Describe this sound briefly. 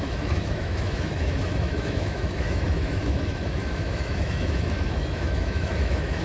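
Lake State Railway freight train's covered hoppers and tank cars rolling past on the rails, a steady rumble that goes on without a break.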